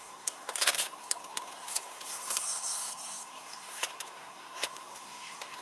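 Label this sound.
roofing work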